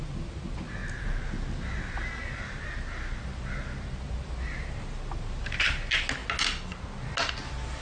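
Hard plaster bolt-head castings clicking as they are set down on a board: four quick sharp clicks a little after halfway, then one more, over a low steady hum.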